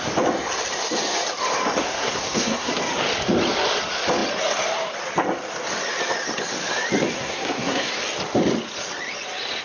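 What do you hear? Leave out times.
Several radio-controlled off-road race cars running laps, their motors whining up and down in pitch as they accelerate and brake, with overlapping squealing.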